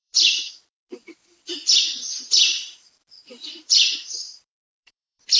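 A small bird chirping: a series of about five short, sharp chirps spaced roughly a second apart.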